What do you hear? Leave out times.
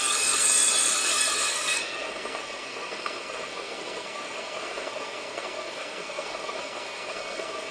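Table saw starting up and running steadily.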